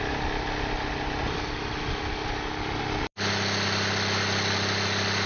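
A low rumble, then after a cut the turbocharged diesel engine of an irrigation well's power unit running at a steady speed with a deep, even hum.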